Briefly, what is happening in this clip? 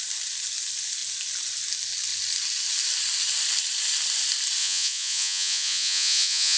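Marinated chicken skewers sizzling on a hot grill pan.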